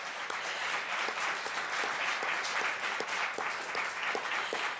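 Audience applauding steadily, with single claps standing out from the general clapping.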